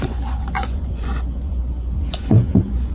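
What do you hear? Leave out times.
A cardboard box opened by hand, with scraping, tearing and crinkling and a run of sharp clicks and knocks.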